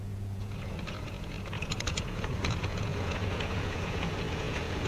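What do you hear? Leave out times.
Model train pulling away from a stop: a steady electrical hum.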